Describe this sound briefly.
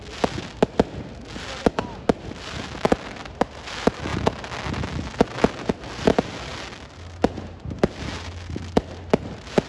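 Aerial fireworks display: a rapid, irregular run of sharp bangs and crackling.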